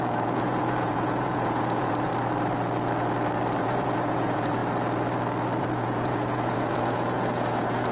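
Single-engine light aircraft's engine and spinning two-blade propeller, running steadily at cruise power with a steady low drone.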